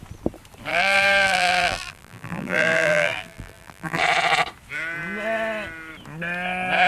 Sheep Lambs Rhos Wales 7pm April 1
Every evening on our stay at this sheep farm, the sheep and their lambs would gather by the fence near to us. It was raining heavily and there was some wind. Recorded on a H4N Pro.
field-recording, Ambiance, Countryside, ambient, spring, lambs, field